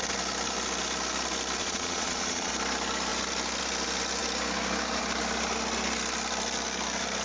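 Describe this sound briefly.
Diesel tractor engines of a John Deere and a Mahindra Arjun running steadily under load as the two tractors pull against each other in a tug-of-war.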